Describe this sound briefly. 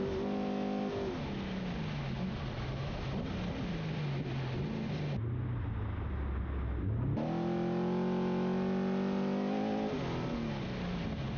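Mason all-wheel-drive trophy truck's 1000-plus-horsepower race engine heard from inside the cockpit.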